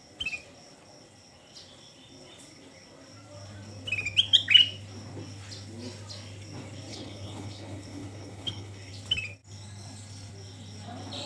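Ruby-throated bulbul (kutilang emas) calling: short rising whistled chirps, a quick run of loud notes about three and a half seconds in, a few single chirps later and another run near the end.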